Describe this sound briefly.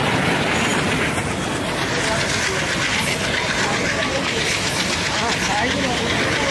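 Passenger train coaches running, heard from an open doorway.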